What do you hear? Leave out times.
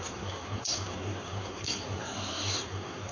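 Close-up wet mouth sounds of a person eating rice and curry by hand: irregular sharp smacks and clicks of chewing and lips, over a low steady hum.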